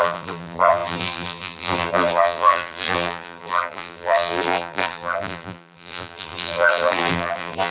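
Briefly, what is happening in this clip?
A dog barking repeatedly in short bursts, with scattered sharp knocks and scrapes.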